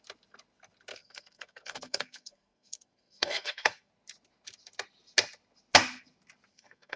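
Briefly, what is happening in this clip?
Hand screwdriver backing out the small screws from the plastic bottom case of an Acer Aspire 7535 laptop, making irregular clicks and short scraping bursts.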